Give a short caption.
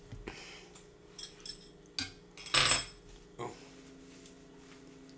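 A few sharp clinks of a fork against a metal griddle tray during a meal of noodles.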